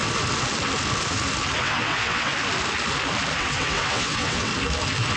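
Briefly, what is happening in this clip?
Steady rushing hiss of wind noise from riding a motorcycle at speed, swelling louder a few times.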